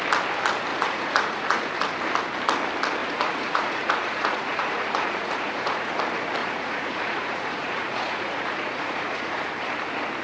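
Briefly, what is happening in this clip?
Audience applauding.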